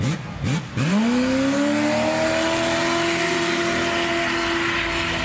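Jet sprint boat's V8 engine: a few quick throttle blips, then about a second in it revs up and holds at high revs under full power, over a loud rush of water spray.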